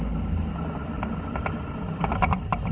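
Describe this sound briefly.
Fishing boat's engine running steadily with a low hum heard on deck, broken by a few scattered knocks and clicks.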